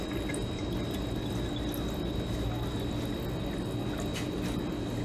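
Brandy being poured from a measuring cup into a glass jar of mashed cherries and cherry juice, a steady, fairly quiet pour.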